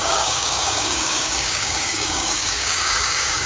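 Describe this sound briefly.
Steady spray of water from a hand-held spray nozzle, a fine jet washing mud off plastic toys.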